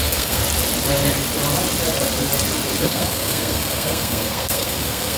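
Urad dal vadas deep-frying in hot oil in a kadhai: a steady sizzle with fine crackles. A single sharp click sounds near the end.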